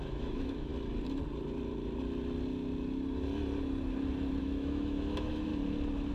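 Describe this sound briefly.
Yamaha Ténéré 700 World Raid's parallel-twin engine running under way on a gravel track, its note holding and shifting in pitch with the throttle.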